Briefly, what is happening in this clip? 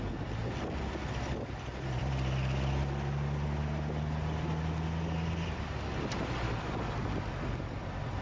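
Fiat 850 Sport Spider's small rear-mounted 903 cc four-cylinder engine, heard from the open cockpit.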